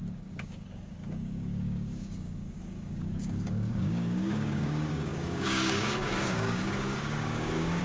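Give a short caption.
Car engine heard from inside the cabin while it is driven hard on a track, revving up and falling back again and again, with several short noisy bursts.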